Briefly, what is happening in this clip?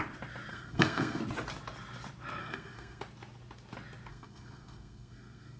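Small desk sounds: a pencil scratching and tapping on paper, with scattered light clicks and a few short rustling swishes.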